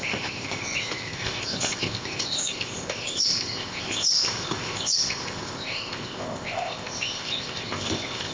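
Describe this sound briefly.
Microfibre wash mitt scrubbing over a car's soapy, wet paintwork, with birds chirping in short repeated bursts in the background.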